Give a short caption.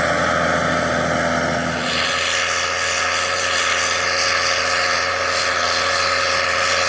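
Case IH Puma 225 CVX tractor's six-cylinder diesel running steadily under load while it pulls a six-furrow plough on rubber tracks.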